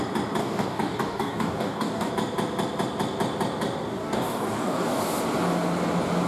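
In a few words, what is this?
hydraulic breaker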